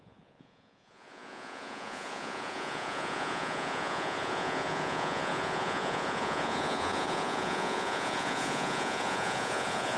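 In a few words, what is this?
train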